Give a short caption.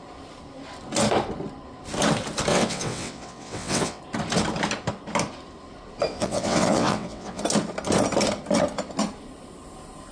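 Kitchen utensils, mostly stainless steel, clattering and clinking against each other as a hand rummages through a box of them, in irregular bursts of knocks with a short metallic ring.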